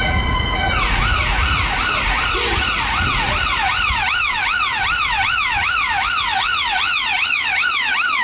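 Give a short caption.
Police car sirens in city traffic.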